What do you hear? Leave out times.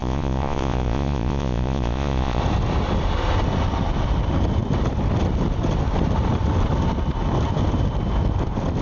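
Steady wind rush buffeting a helmet-mounted microphone on a motorcycle cruising at highway speed, with the motorcycle engine's drone faintly under it, its pitch drifting slightly.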